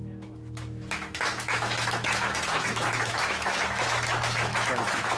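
The final acoustic guitar chord rings on while an audience starts applauding about a second in, a scattered few claps first and then steady clapping that soon drowns out the fading chord.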